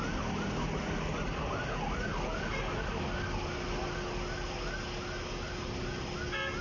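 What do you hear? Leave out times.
Crowd and road noise.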